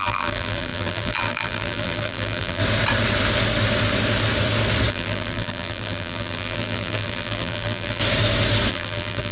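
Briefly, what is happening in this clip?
Mutton fry sizzling in a frying pan while it is stirred and turned with a wooden spatula.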